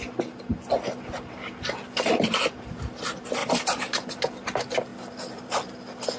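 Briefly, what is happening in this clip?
Unboxing handling noises: the grinder's electric motor unit is lifted out of its foam packaging, with irregular rubbing, scrapes and small clicks against the foam and cardboard box.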